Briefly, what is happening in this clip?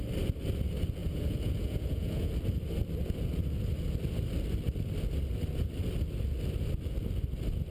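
1991 Mazda Miata's 1.6-litre four-cylinder engine running hard at track speed, under heavy wind rush.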